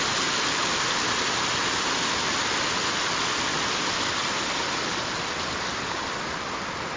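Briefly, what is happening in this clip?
Steady rush of muddy rainwater runoff pouring down over rock, with rain falling.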